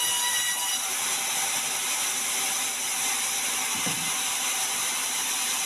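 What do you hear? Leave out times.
Large stationary vertical band saw ripping a long mahogany board, a steady loud hiss of the blade cutting through the wood, strongest in the high range, with the mill's machinery running underneath.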